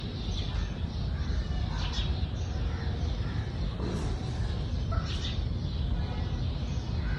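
Birds calling now and then, short high chirps and calls scattered through, over a low steady rumble.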